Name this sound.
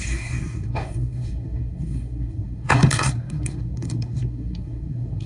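electric screwdriver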